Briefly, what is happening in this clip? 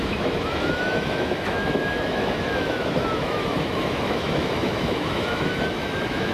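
Loaded oil tank wagons of a freight train hauled by a Class 60 diesel rolling steadily past: a continuous rush and rumble of wheels on rail.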